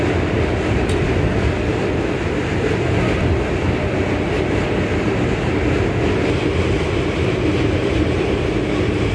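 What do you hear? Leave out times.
Steady low background rumble, with a few faint clicks as main bearing cap bolts are run down by hand with a T-handle socket wrench.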